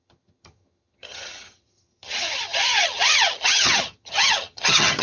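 Corded electric drill driving a screw into a wooden board: one short spin, then a string of quick trigger pulses, the motor whine rising and falling with each pulse as the screw goes in.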